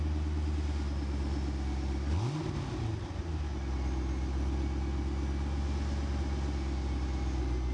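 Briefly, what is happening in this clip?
1997 Corvette C5's LS1 V8 idling steadily through its quad exhaust.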